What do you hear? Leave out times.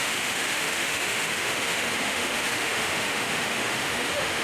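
Steady, even outdoor hiss with no distinct events, strongest in the upper-middle range.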